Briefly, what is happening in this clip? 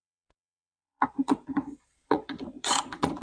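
Ratcheting hand screwdriver clicking as screws are driven into a shelf.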